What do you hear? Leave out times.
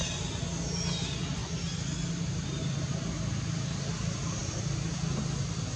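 Steady low hum.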